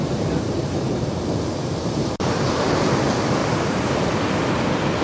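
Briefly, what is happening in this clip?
Ocean surf breaking on a sandy beach, a steady wash of waves with wind on the microphone.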